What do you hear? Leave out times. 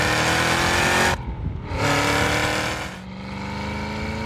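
Cadillac CT5-V Blackwing's supercharged 6.2-liter V-8 exhaust under hard acceleration: several pulls, each rising in pitch and stepping through upshifts, with quieter stretches between them and a few sharp cracks.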